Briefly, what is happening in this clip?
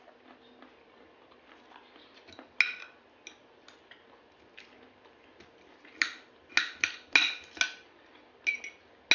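Metal fork and spoon clinking and scraping against a plate while eating: scattered sharp clinks.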